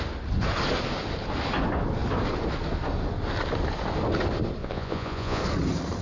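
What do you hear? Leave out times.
Plastic garbage bags rustling and crinkling, with irregular knocks, as gloved hands rummage through bagged groceries in a metal dumpster, over a steady low rumble of wind on the microphone.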